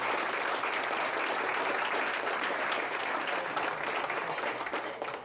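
Audience applauding, a steady clapping that fades out near the end.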